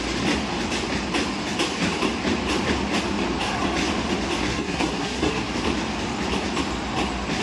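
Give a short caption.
Basketball arena ambience heard from the stands during live play.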